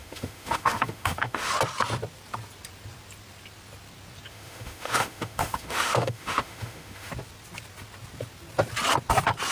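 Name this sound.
crepe pan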